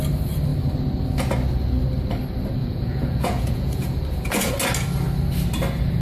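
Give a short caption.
Stainless-steel perforated drum of a capsule polisher being worked loose and lifted out of its metal case, with a few sharp metal knocks and clanks.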